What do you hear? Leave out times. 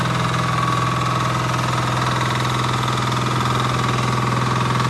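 Small engine of a crawler-tracked walk-behind orchard mower running steadily at an even speed while the machine is driven.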